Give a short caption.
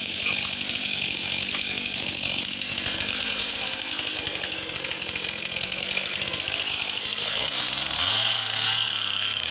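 Two-stroke chainsaw cutting into a tree trunk at full throttle, its pitch sagging under the load.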